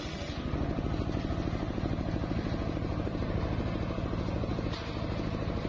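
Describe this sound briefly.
Home-built engine-driven circular sawmill running, its large blade ripping planks of golden-yellow jowar wood lengthwise over the steady drone of the engine. The cutting noise changes in tone several times.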